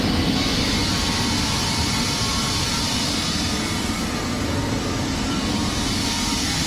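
Shelled corn pouring from a grain cart's bottom gate onto a steel dump-pit grate, over the steady running of heavy machinery.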